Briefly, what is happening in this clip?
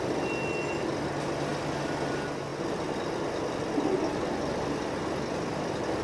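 Scania K320UA articulated bus heard from inside while driving.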